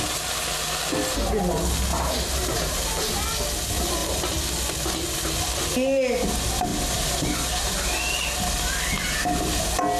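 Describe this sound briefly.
Chopped onion, garlic, tomato and pechay sizzling in hot oil in a stainless steel pan, with a steady hiss, while a spoon stirs them, scraping and clicking against the pan.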